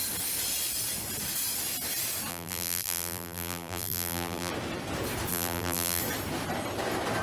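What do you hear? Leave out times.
Freight wagons rolling past close by.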